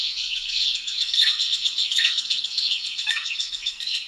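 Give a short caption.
Birdsong ambience: a dense chorus of small birds chirping.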